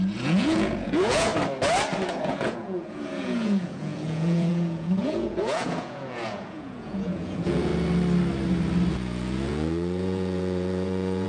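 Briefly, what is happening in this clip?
Liberty Walk Lamborghini Aventador's V12 being blipped repeatedly, rising and falling in pitch, with sharp cracks among the revs.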